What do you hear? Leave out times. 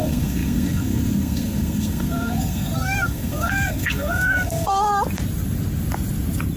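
Infant monkey crying.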